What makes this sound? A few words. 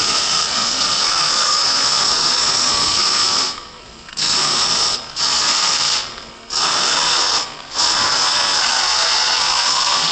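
hair spray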